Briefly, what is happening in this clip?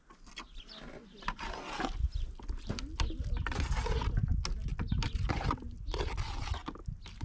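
Metal ladle stirring a pot of stew on a fire, scraping and clinking against the pot in short bursts, with a low rumble underneath.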